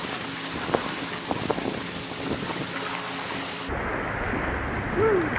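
Steady hiss of wind and sea wash on an outdoor camera microphone, turning abruptly duller and lower about three and a half seconds in, with a few faint clicks and a short rising-and-falling squeak near the end.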